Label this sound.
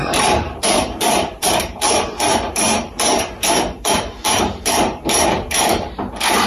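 ratchet wrench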